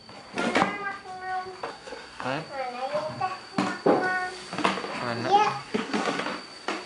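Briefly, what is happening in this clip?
A young child's voice, vocalising without clear words. It is broken by a few sharp knocks as plastic toys are lifted out of a cardboard box.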